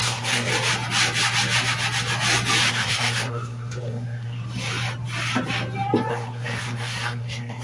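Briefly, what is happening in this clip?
A kitchen sponge scrubbed hard and fast back and forth over a shelf.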